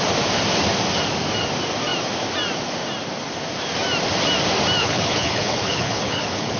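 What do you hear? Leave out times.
Steady rushing noise like surf.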